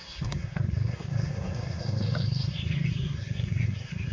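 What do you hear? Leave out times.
Mother cat purring steadily while her kittens nurse: a low, rhythmic rumble that swells and fades with each breath.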